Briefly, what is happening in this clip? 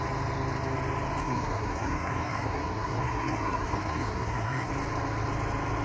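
Auto rickshaw's small engine running steadily.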